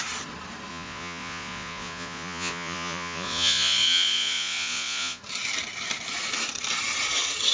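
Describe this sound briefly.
Wood lathe spinning a large wooden blank while a hand-held turning tool cuts into it.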